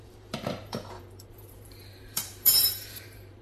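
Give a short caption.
Glass lid of a steaming stainless-steel pot being lifted off and set down.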